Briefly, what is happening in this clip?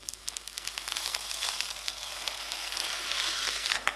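Protective plastic film being peeled off the glass side panel of a PC case.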